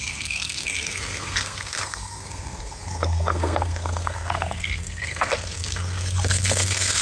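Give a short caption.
A jet of water splashing onto a muddy die-cast toy tow truck, rinsing it off.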